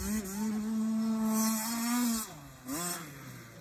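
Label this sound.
dirt bike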